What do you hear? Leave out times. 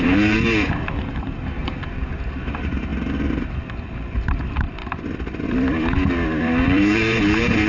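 Off-road motorcycle engine revving up and down over and over as the throttle is worked, with scattered sharp knocks and clatter.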